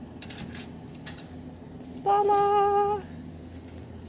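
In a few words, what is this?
door lock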